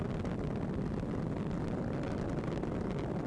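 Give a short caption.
Falcon 9 rocket's first stage, nine Merlin 1D engines, during ascent: a steady, deep rumbling roar.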